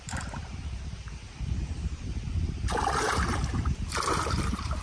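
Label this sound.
fish splashing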